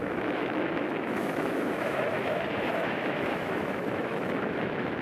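Steady rush of wind and water aboard a sailboat under sail, an even hiss with no breaks.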